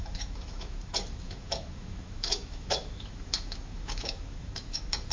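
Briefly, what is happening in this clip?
Tap wrench turning a thread-repair tap in a rocker-stud hole, with irregular small metal clicks and ticks as the wrench is worked round. The tap is being run back in to pick up the last swarf from the freshly cut thread.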